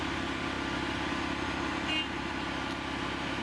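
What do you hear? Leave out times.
Diesel power unit of a track-mounted Plasser & Theurer APT 1500 RA flash-butt rail welding machine running steadily.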